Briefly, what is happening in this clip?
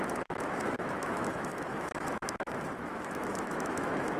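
Steady rush of wind past a worn camera's microphone, mixed with skis sliding and hissing over groomed snow as a skier glides downhill.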